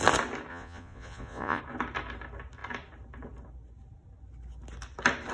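A deck of tarot cards being shuffled by hand, in short bursts of cards sliding and slapping against each other, with a quieter pause around the middle.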